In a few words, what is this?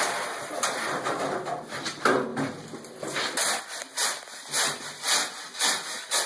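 footsteps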